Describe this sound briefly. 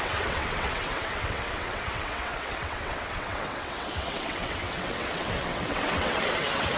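Small sea waves breaking and washing through shallow water at the shoreline, with a low wind rumble on the microphone.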